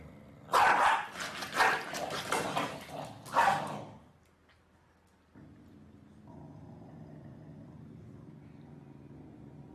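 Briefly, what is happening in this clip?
Corgi barking.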